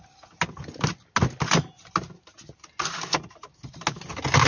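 Paper border punch worked by hand: its plastic handle is pressed down again and again, each stroke a sharp clunk as it cuts through thick black cardstock. Between strokes the card scrapes as it is slid along, and the loudest clunks come near the end. The card is thick enough that the punch sticks and is hard to push through.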